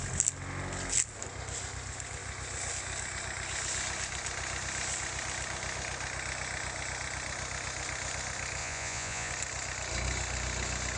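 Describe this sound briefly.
Elpol K1 mini tractor's swapped-in VW Polo 1.4 diesel engine running as the tractor drives, towing a trailer.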